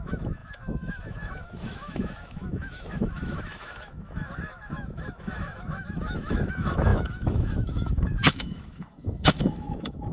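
A flock of geese honking, with many calls overlapping continuously. About three-quarters of the way through, two sharp cracks come about a second apart.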